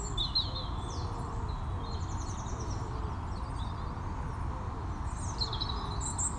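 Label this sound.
bird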